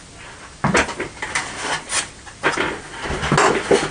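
Handling noises: a battery pack being moved about and fitted into a foam airframe, in a few short knocks and rustles, the loudest a sharp click about three seconds in.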